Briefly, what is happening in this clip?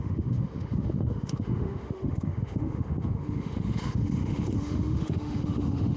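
Wind buffeting the microphone over choppy sea and surf.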